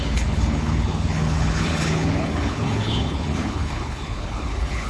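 Steady low rumble of an engine running, with a faint high chirp near the start and another about three seconds in.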